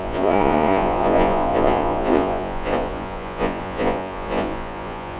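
Rubber hammer tapping a thin brass sealing ring to start it into the bore of a cast-iron pump volute: about seven light knocks roughly half a second apart, getting fainter toward the end. For the first two seconds a machine whirs loudly under the taps.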